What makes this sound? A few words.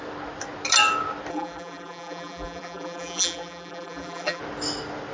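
metal clinks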